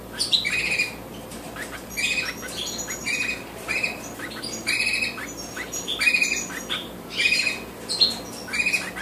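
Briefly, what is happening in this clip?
Nestling goldfinch hybrids begging while being fed.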